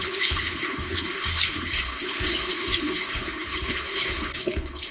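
Tap water running and splashing into a sink as a face is rinsed clean of soap. It is steady and tails off near the end.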